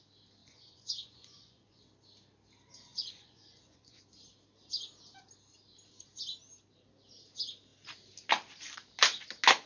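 Small birds chirping at intervals of a second or two. From about eight and a half seconds in there is a quick run of loud, sharp knocks or clatters, several a second.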